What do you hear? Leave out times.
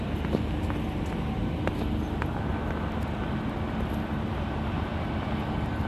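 Steady engine hum and tyre and road rumble of a car driving slowly through city streets, heard from the moving car.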